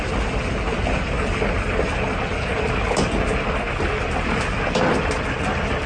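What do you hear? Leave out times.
Steady roar of a commercial kitchen's wok range.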